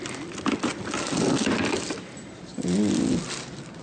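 Clicks and plastic rustling as a large Snap-on screwdriver is pulled out of its moulded plastic holder tray, with one sharp click about one and a half seconds in. A brief voice sound follows a little before three seconds.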